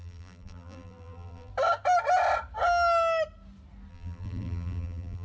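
A rooster (gamecock) crows once, about one and a half seconds in: a few choppy opening notes, then a long held final note that drops slightly at the end.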